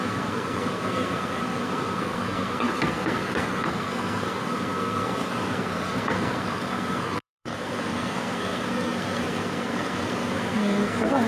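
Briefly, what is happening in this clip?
A steady hum with a thin, even whine underneath the stirring of macaroni in a pan.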